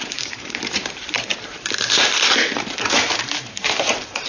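Cardboard shipping box being opened by hand: the tear strip is pulled along the seam with crackling and tearing of cardboard and tape, loudest about two seconds in, then the flaps are pulled open with rustling.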